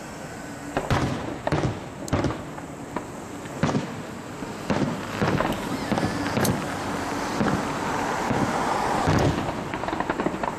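Aerial firework shells bursting in a series of booms, roughly one a second, with a quicker run of small cracks near the end.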